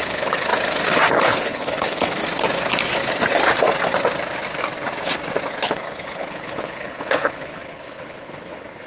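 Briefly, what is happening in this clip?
A Mitsubishi Pajero 4x4 crawling over rough forest ground.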